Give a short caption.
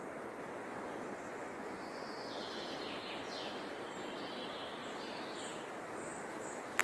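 Small songbirds singing and chirping faintly in a beech forest over a steady, even background noise.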